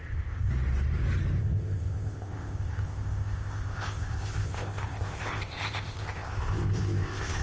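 Ford Super Duty pickup truck with a tailgate salt spreader reversing slowly: a low engine rumble, with crackling from the tires on slush and gravel as it comes close, loudest near the end.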